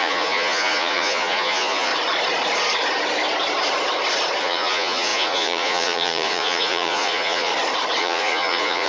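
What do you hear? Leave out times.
Large marine diesel engines running in a ship's engine room.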